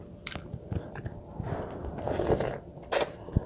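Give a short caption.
A child eating jjajangmyeon (black bean noodles) close to a clip-on microphone: chewing with wet mouth smacks and sharp clicks.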